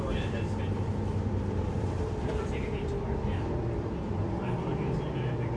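Cabin noise of a Mercedes-Benz O530 Citaro bus under way: the steady low drone of its OM906hLA inline-six diesel and Voith automatic gearbox, with road noise. Passengers chat faintly in the background.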